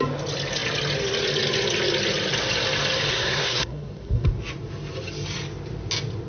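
Kitchen tap running into a clear bowl: a click as it opens, a steady rush of water for about three and a half seconds, then cut off sharply. A couple of low knocks follow as the bowl is set down on the counter.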